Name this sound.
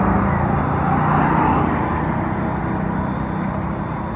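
road traffic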